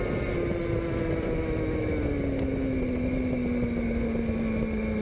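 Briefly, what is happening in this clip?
Sport motorcycle engine heard on board while riding through curves.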